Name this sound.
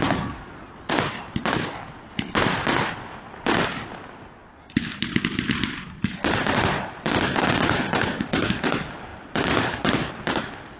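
fireworks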